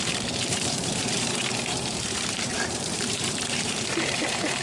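Water streaming steadily from a garden hose and splashing onto grass.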